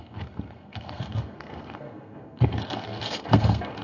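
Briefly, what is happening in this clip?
Clear plastic bag crinkling as it is handled, with the metal crochet hooks inside clicking against one another in a few sharp knocks.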